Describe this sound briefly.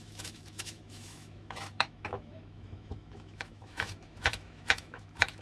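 Kitchen knife cutting celery and celeriac on a wooden cutting board: a long run of irregular sharp chops as the blade goes through the vegetables and knocks the board, with short pauses between runs. A low steady hum lies underneath.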